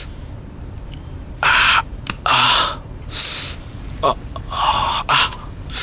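A man breathing hard in about six strained gasps and exhales as he practises walking on an injured, painful leg, with three sharp taps in between, the loudest about five seconds in.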